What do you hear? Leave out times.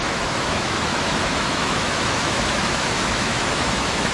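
Rocky mountain creek running over stones.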